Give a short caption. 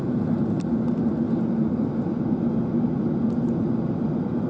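Steady low roar inside the cabin of a British Airways Airbus A380-841 in flight: airflow over the fuselage mixed with the hum of its Rolls-Royce Trent 970 engines, heard at a window seat over the wing.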